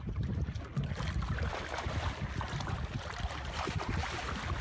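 Water splashing and churning at the surface as a hammerhead shark thrashes while tearing at a hooked yellowfin tuna, with many short crackling splashes from about half a second in, over a steady low rumble.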